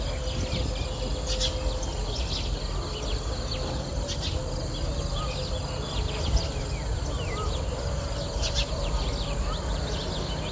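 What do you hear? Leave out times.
Outdoor ambience of a rural building site: a steady high insect drone with scattered bird chirps and faint distant voices.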